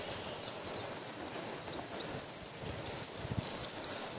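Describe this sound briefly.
Field insects chirping.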